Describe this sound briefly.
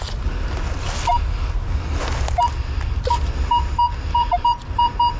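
Minelab Equinox 700 metal detector beeping as its coil sweeps over a buried target.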